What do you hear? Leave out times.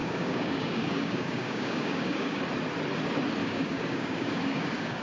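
Freight train passing at speed.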